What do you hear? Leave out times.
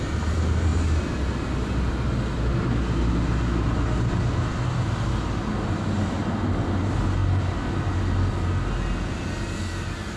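Motors and propellers of a GEPRC Cinelog35 FPV cinewhoop drone whining in flight, sweeping up and down in pitch a few times as the throttle changes, over a steady low rumble.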